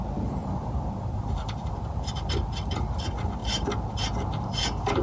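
Felt-tip marker making light marks on a sheet-metal panel: a run of faint, quick scratches from about a second in, over a low steady hum.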